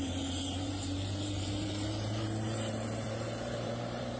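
Heavy truck's diesel engine running as it hauls a lowboy trailer slowly past: a steady low drone, its pitch creeping up slightly and its level easing off toward the end.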